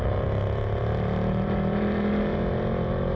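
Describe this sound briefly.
Car engine running while the car is driven.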